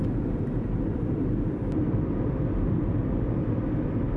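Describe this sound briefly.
Steady low rumble of a moving car heard from inside the cabin, tyre and engine noise at cruising speed.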